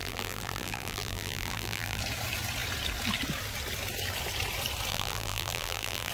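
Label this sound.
water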